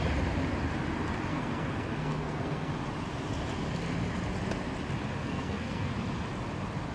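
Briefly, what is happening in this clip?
Steady street traffic rumble from cars and buses at a busy tram junction, with wind on the microphone.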